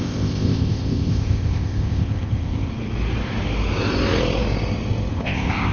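Motorcycle and scooter engines running on the road, a steady hiss over a low rumble; a motorcycle passes close, getting louder about three to four seconds in.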